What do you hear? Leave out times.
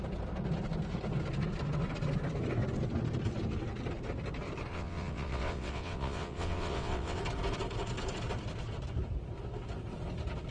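MCWW tunnel car wash heard from inside the car: cloth wash media and mitter curtains scrub and slap across the body and windshield while water sprays.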